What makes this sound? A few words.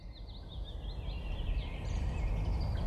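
bird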